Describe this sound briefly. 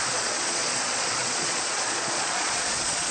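Steady rush of running water splashing over the rock edge of a polar bear pool.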